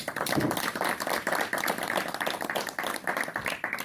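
A small group of people applauding with dense, irregular hand claps.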